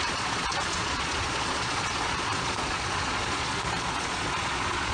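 Minced beef and tomato mixture sizzling steadily in a frying pan, with a faint click or two near the start.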